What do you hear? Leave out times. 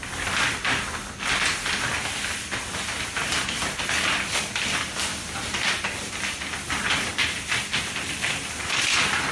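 A cloth wiping marker off a whiteboard: faint, irregular rubbing strokes.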